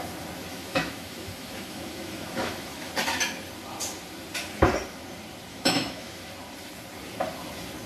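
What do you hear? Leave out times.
Wooden spatula knocking and scraping against a frying pan as food is stirred, in irregular clacks over a steady hiss.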